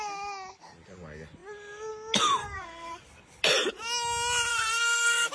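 A baby crying hard: three long wailing cries, the last held for about a second and a half, broken in the middle by two short harsh bursts of breath.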